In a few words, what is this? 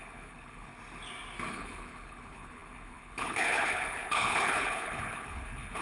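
squash ball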